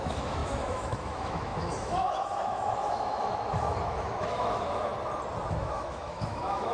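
A futsal match in an echoing sports hall: the ball thudding off feet and the wooden court floor, short squeaks from players' shoes, and shouting and chatter from players and spectators.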